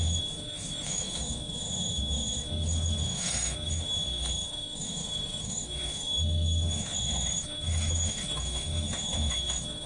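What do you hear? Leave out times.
Steady high-pitched insect drone held on one pitch.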